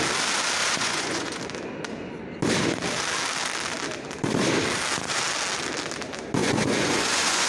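Aerial fireworks bursting overhead: about four loud bangs roughly two seconds apart, some doubled, each followed by a fading crackle.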